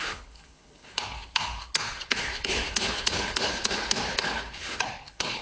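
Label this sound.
hammer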